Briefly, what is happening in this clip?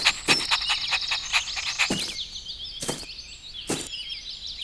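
Garden ambience of small birds chirping and twittering, a busy run of short high calls.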